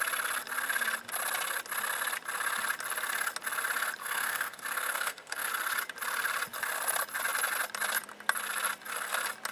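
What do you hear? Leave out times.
Table saw blade teeth rubbed back and forth on oiled 500-grit sandpaper over a wooden block: a run of short, even rasping strokes with brief gaps between them, as the teeth are hand-sharpened in a final fine-grit pass.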